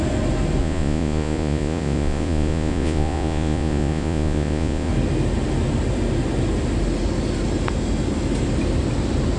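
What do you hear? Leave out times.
Steady cabin drone inside an Airbus A321-211 airliner in flight: engine and airflow noise heard through the fuselage, even and unbroken.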